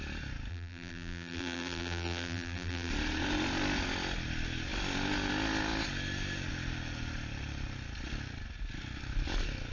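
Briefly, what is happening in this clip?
150 cc Apollo dirt bike's engine under way, heard from the rider's camera.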